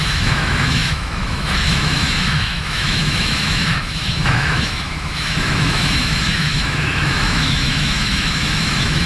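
Loud, steady wind rush on the camera's microphone in wingsuit freefall: a heavy low buffeting rumble, with a steady high whine over it.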